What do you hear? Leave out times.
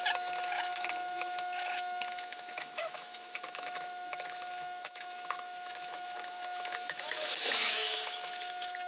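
Clicks, snaps and rattles of the plastic clips and grille panels of a Jeep JL's removed front grill being pried and handled.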